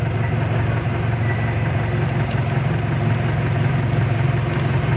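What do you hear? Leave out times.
Steady engine drone and road noise of a moving vehicle, heard from inside its cabin.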